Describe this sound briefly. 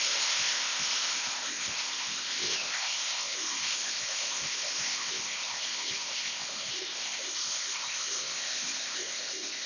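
Marinated chicken pieces deep-frying in hot mustard oil in a kadhai: a loud, steady sizzle that swells several times as more pieces are dropped into the oil.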